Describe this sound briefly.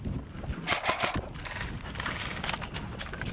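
Quick footsteps and rustling of a player moving over ground, with irregular knocks and rubbing from gear, close to a head-mounted camera microphone.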